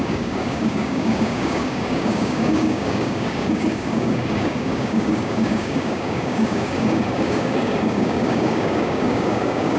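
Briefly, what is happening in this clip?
JR Freight EF210 electric locomotive and its freight train passing through a station.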